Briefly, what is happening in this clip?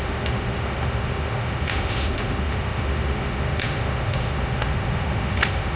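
Sharp metal clicks and taps, about a dozen at irregular intervals, as a dial bore gauge is worked into steel connecting-rod big ends to measure rod bearing clearance, over a steady low hum.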